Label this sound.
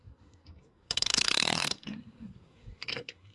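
fishing reel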